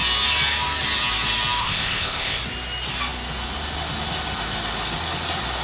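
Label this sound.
angle grinder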